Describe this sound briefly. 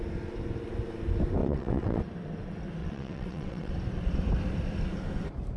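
Four-wheel-drive vehicle driving off-road: a continuous low engine and tyre rumble.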